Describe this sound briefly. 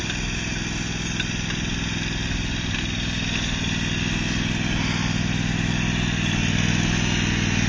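John Deere X534 lawn tractor's engine running steadily as it drives across the turf towing a seeder. It grows gradually louder as the tractor comes closer.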